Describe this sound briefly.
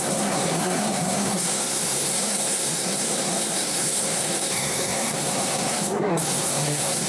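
Compressed-air paint spray gun hissing steadily while spraying paint, with a few brief breaks in the hiss.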